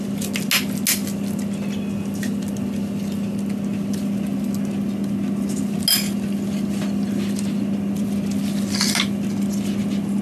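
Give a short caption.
Light kitchen handling noise as gloved hands fold spring-roll wrappers on a plate: scattered sharp taps and clinks of plate and utensils.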